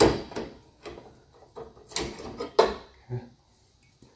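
Clicks and knocks of a fluorescent tube being twisted out of its plastic lampholders and lifted from a ceiling fixture: a sharp knock at the start, then a couple more about two and three seconds in.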